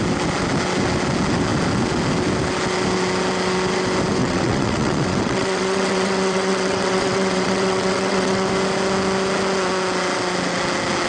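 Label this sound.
race car engine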